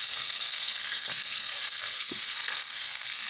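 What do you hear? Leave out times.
Chopped onions sizzling steadily in hot oil in a kadai, with a few light taps of a spatula as they are stirred.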